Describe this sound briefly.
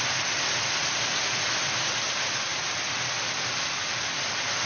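Heavy rain pouring steadily onto waterlogged ground and trees: a dense, even hiss that keeps the same strength throughout.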